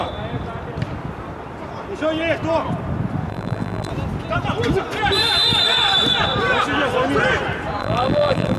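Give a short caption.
Indistinct shouts and talk of players across a football pitch, with two blasts of a referee's whistle.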